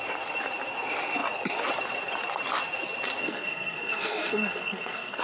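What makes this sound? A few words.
insects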